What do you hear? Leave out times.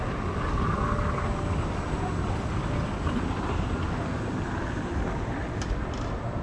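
Steady low rumble and hiss of ambient noise picked up by a walking handheld camera.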